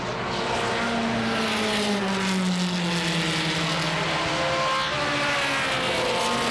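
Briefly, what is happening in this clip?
Historic racing cars' engines at full throttle on a circuit, loud throughout.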